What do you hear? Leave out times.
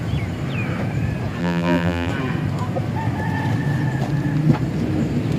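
Goat bleating.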